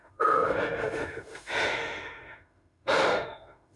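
A man breathing hard, out of breath from exercise: three heavy breaths, the first the loudest.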